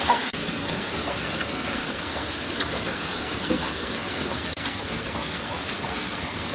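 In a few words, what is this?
rain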